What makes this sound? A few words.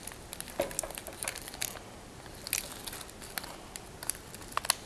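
candy packet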